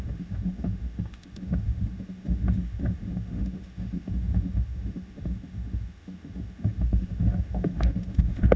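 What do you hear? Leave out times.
Water lapping against a plastic kayak hull, an uneven low rumble, with scattered knocks and clicks from the rod, reel and landing net being handled as a fish is reeled in and netted.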